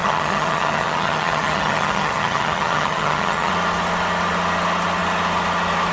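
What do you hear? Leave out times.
Mitsubishi 6D16 inline-six diesel boat engine running loud and steady.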